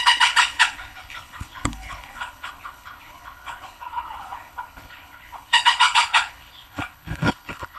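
Chicken clucking: two bursts of loud, rapid calls, one about half a second in and one about five and a half seconds in, with fainter scattered clucks between.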